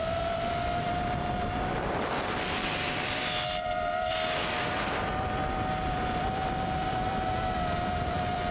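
FPV quadcopter's motors and propellers whining at a steady pitch, heard through its onboard camera, over constant rushing wind noise, with two louder surges of rushing air about two and a half and four and a half seconds in.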